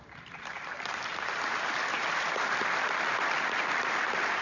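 Large audience clapping, swelling about half a second in and easing off near the end.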